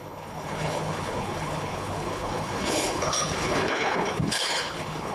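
A metal spoon clinking against a small glass bowl several times, about three to five seconds in, as ground black pepper is scooped out. A steady hum runs underneath.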